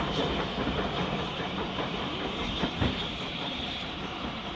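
Steam train moving through the station, its wheels clacking over the rail joints, with a sharp knock about three seconds in. The sound fades slightly as the train draws away.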